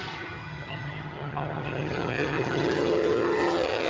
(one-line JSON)
{"title": "Castle Donington, UK - British Motorcycle Grand Prix 2002 ... 500cc ...", "date": "2002-07-14 10:00:00", "description": "500cc motorcyle warm up ... Starkeys ... Donington Park ... warm up and associated noise ... Sony ECM 959 one point stereo mic to Sony Minidisk ...", "latitude": "52.83", "longitude": "-1.37", "altitude": "81", "timezone": "Europe/London"}